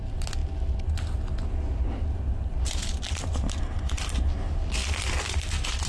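Small clear plastic bags of diamond painting drills crinkling and rustling as they are handled and shuffled. There are scattered light clicks, with busier bursts of crinkling about three seconds in and again around five seconds in.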